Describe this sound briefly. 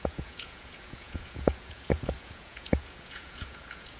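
A husky eating from a stainless steel bowl.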